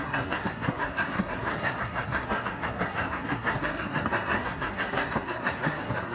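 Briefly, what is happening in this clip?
Puffing Billy's 1901 NA class 2-6-2 narrow-gauge tank steam locomotive No. 6 running steadily, its exhaust chuffing over the clickety-clack of the carriage wheels on the rails, heard through an open window just behind the engine.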